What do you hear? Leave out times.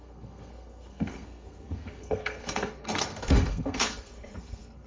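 A back door being unlatched and swung open, with a series of clicks and knocks.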